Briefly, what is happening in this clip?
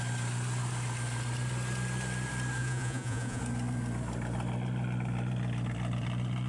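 TVR 400SE's Rover V8 idling steadily.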